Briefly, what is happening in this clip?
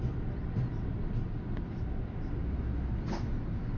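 London bus running along the road, heard from inside: a steady low engine and road rumble.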